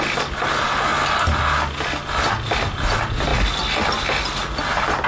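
Close rubbing and scraping noises with many short clicks and a few low thumps.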